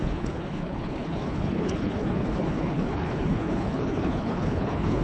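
Steady rain falling on a lake, an even hiss of water with a few sharper drop ticks, one just under half a second in and another about one and a half seconds in.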